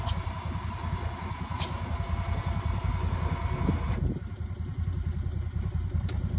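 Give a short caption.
Side-by-side UTV engine running steadily at low revs, a continuous low pulsing, as the buggy pulls a rope over a branch to hoist a heavy wild boar.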